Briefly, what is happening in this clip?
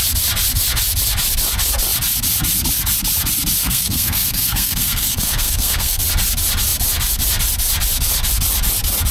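Power sander with an 80-grit disc running steadily against the car's trunk.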